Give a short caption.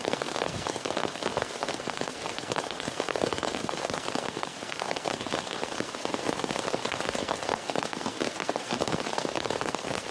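Steady rain falling on a ripstop polyester tent, heard from inside: a dense, even stream of individual drop hits on the fabric.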